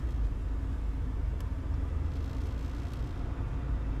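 Car driving along, heard from inside the cabin: a steady low rumble of engine and road noise.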